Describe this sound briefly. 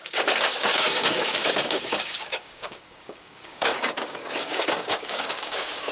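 Metal stovepipe being handled: knocks, clanks and scraping as the sections are picked up and worked along the pipe.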